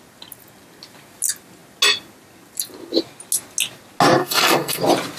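Eating sounds: scattered light clicks and clinks of metal utensils against plates and a roasting pan, with chewing. About four seconds in, a louder rustling starts and carries on.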